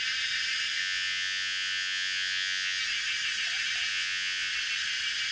三角崙, 埔里鎮, Taiwan - in the woods
Cicada sounds, in the woods
Zoom H2n MS+XY